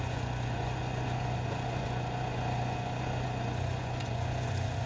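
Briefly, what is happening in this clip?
ATV engine running steadily while the quad rides a dirt trail, a close, loud low drone picked up by a camera mounted on the machine.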